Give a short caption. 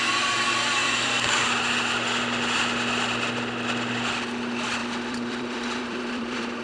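Countertop blender-style mixer's motor running steadily with a constant hum while kneading a batch of pizza dough in its jar.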